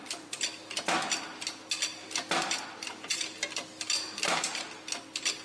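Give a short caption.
Shop press being pumped to push a new wheel bearing into a steering knuckle.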